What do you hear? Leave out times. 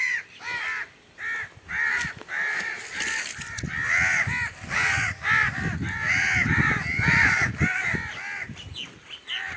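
Crows cawing over and over, many calls one after another.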